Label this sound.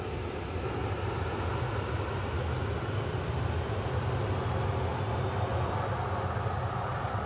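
airport apron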